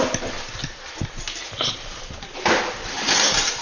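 Plastic film crinkling and rustling as wire oven racks are handled and unwrapped, with a few light clicks and knocks. There is a burst of rustling at the start, and a longer, louder stretch near the end.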